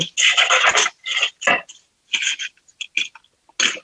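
Crisp fried pita chips scraped off a metal sheet pan into a bowl and shuffled by hand: a run of short, irregular dry scratches and clatters, broken by gaps of silence.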